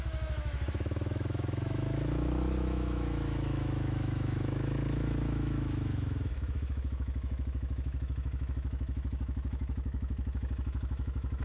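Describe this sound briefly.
ATV engine running hard on a trail ride, its pitch rising and falling several times as the throttle is opened and closed.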